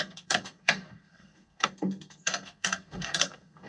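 Irregular clicks and light knocks of bolts, nuts and washers being handled and fitted through wooden boards on a hay press hopper, with a quicker cluster of clicks in the middle.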